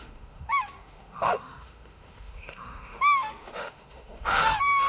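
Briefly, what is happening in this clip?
Domestic geese honking: a run of loud, short, nasal calls from several birds, coming irregularly one after another and sometimes overlapping.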